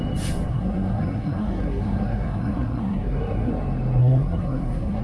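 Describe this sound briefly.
Kenworth W900 semi truck's diesel engine running steadily as the loaded truck pulls slowly away.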